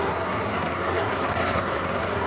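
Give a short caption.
Steady low mechanical hum.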